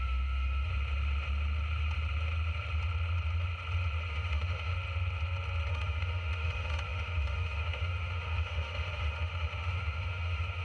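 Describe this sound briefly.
Dragster engine running steadily at low speed while the car rolls along, heard from a camera mounted on the car. The sound stays loud and even, with no revving.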